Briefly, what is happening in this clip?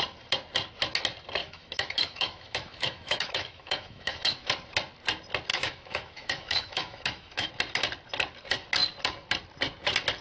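Hand-cranked wooden automaton mechanism clacking as the crank is turned.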